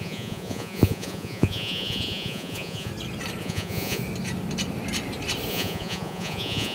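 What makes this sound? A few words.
nut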